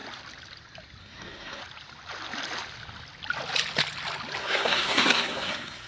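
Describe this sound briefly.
Water sloshing and splashing as people wade through a shallow muddy channel, drawing a fishing net.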